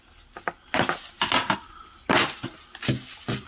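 Handling noise as a USB cable and packaging are handled: a string of short taps and rustles with quiet gaps between, the loudest about two seconds in.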